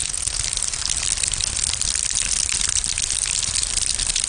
Avenue Casgrain, Montréal, Canada - WEATHER HAIL Fall on Dry Leaves, Subtle, 0.1m
Montréal, CANADA
Avenue Casgrain
REC: DPA 4060 x2 - AB